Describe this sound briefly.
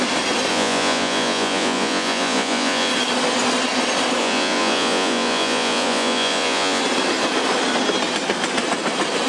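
Tank cars of a CSX ethanol train rolling steadily past: steel wheels rumbling and clattering on the rails, with thin high wheel squeals now and then.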